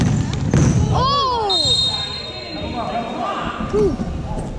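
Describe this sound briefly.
Basketball being dribbled and bouncing on a gym's hardwood court, with voices calling out across the hall.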